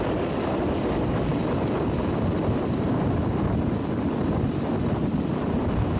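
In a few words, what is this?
car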